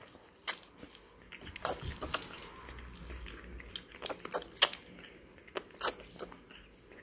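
Baby raccoon suckling milk from a feeding bottle: irregular, faint smacking and sucking clicks at the teat.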